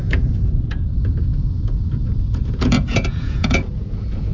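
Light clicks and scrapes of a hand tool and wire against a circuit breaker's terminal as the wire is worked into place, a few single clicks early and a quick cluster about three seconds in, over a steady low rumble.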